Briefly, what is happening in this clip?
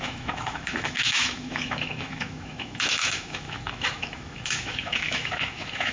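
Close-miked chewing and wet mouth smacking while eating a buttery seafood boil, with irregular sharp clicks and crunches, a few of them louder.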